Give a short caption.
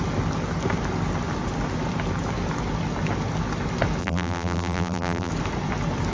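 Broth in a stainless steel nabe hot pot coming to a boil: a steady bubbling hiss with small pops scattered throughout.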